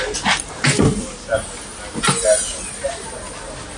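A few sharp clicks and a knock, the loudest about a second in, as a car's engine lid is unlatched and lifted open; otherwise quiet.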